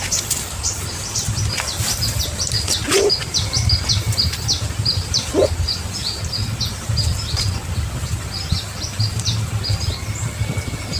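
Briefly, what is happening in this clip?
Small birds chirping and twittering continuously in the background.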